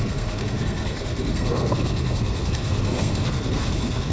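Strong wind buffeting the microphone: a steady, fluttering low rumble.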